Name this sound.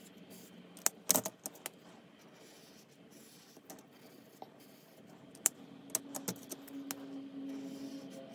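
marker cap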